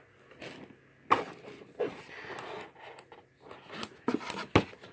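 Handling noise from plastic over-ear headphones being moved around in the molded pulp tray of their box: a few sharp clicks and knocks, the loudest about a second in and a cluster near the end, with rustling and scraping in between.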